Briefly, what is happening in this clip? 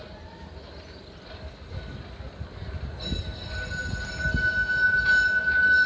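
Blackpool tram rumbling along the track with its wheels squealing against the rails.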